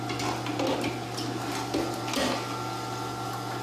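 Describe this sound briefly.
Samson 9001 masticating juicer running at its slow 80 RPM with a steady motor hum.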